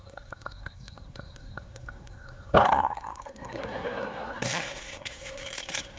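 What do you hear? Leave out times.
A field recording of giant Gippsland earthworms slurping and gurgling as they withdraw into their wet burrows, played back over a hall's loudspeakers.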